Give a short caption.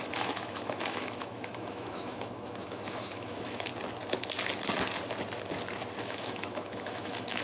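A plastic Priority Mail mailer crinkling and rustling as hands work it open.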